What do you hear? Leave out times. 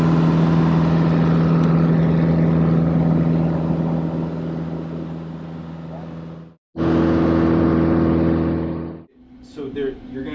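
Piper Cherokee PA-28-180's four-cylinder engine and propeller at full takeoff power, heard from inside the cabin.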